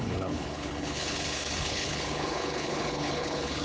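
Electric stand fan running: a steady whoosh of air with a low motor hum, a little stronger after about a second.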